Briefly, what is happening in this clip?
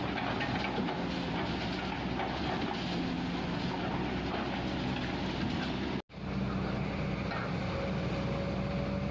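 Kobelco crawler excavator's diesel engine running steadily under working load as the arm and bucket move.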